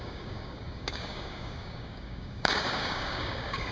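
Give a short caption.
Badminton rackets hitting a shuttlecock in a rally: a few sharp smacks echoing in a gym hall.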